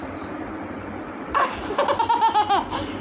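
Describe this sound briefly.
A baby laughing in three bouts.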